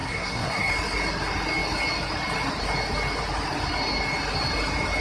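Steady industrial noise of a sugar mill's boiler and pump area: a constant machinery drone with a thin, steady high-pitched whine over it.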